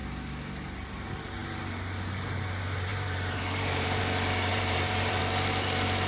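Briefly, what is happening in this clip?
Ford Focus 1.6-litre 16-valve Zetec-SE (FYDC) four-cylinder petrol engine idling steadily.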